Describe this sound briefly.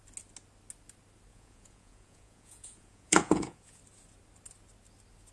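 Scattered small clicks and taps of needle-nose pliers twisting thin wire around wooden craft sticks.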